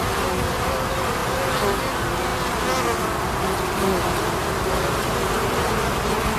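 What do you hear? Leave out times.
Buckfast honeybees buzzing at the hive entrance: a steady hum of wingbeats from many bees flying in and out.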